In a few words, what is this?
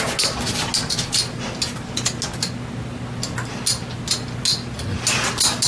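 dog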